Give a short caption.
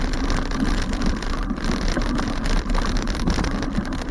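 Bicycle riding over a rough dirt and grass path, heard through a camera mounted on the bike: steady tyre noise with a constant patter of small rattles and knocks from the bike shaking over the bumpy ground.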